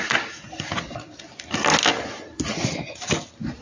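Light handling noise: a few irregular taps and rustles of plastic Littlest Pet Shop toy figures being moved and set down on a wooden tabletop.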